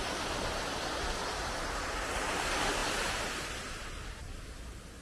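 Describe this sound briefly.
Small sea waves breaking and washing up a sandy beach.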